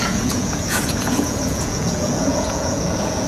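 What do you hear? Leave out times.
Crickets chirping in a steady, fast high trill, over a constant low background rumble.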